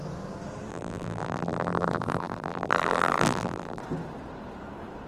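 Car engine and tyre noise on the road, swelling twice about a second apart and then fading.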